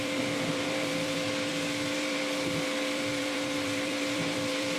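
Electric pressure washer spraying, with water jetting from the spray gun onto a car hood: a loud, steady hiss of spray over the steady hum of the pump motor.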